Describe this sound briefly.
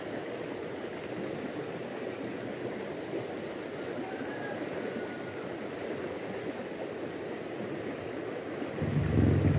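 Fast-flowing stream rushing steadily.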